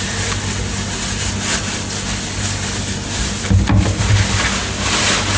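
A low steady hum, with a brief bump and crinkle about three and a half seconds in as a plastic bag of roasted peanuts is handled.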